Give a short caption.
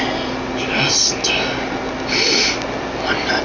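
A man whispering in short breathy bursts, over a steady low hum and hiss.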